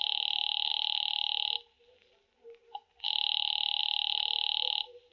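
Telephone bell ringing twice, each ring a little under two seconds long with a fast rattling flutter, the rings about a second and a half apart: a call ringing through at the other end.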